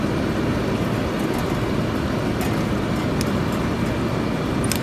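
Steady factory room noise, with a few faint clicks and a sharper one about four and a half seconds in as scissors and wire are handled at the metal extruder die.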